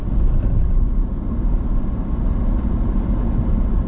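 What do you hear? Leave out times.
A car driving: steady engine and tyre rumble.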